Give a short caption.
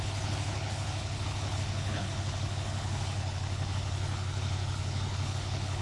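Pontiac 350 V8 running with new spark plugs and freshly reset ignition timing.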